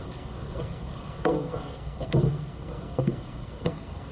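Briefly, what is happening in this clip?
Footsteps on a metal trail staircase.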